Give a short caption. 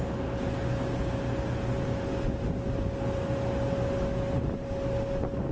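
Airbus A330's twin turbofan engines running at low taxi power with a steady whine over a low rumble, as the airliner turns to line up on the runway. Wind noise on the microphone.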